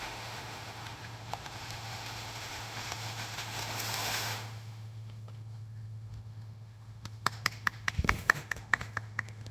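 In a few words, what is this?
fountain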